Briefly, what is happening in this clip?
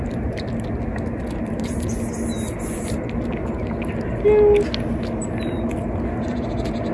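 Stray cats crunching and chewing dry kibble, with small scattered clicks over a steady low background hum.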